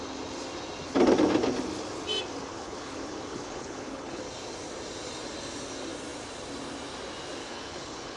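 Heavy diesel machinery running steadily, with a loud crash about a second in as a bucketload of soil from a Caterpillar 330F excavator drops into a steel dump trailer, then a short metallic clank about a second later.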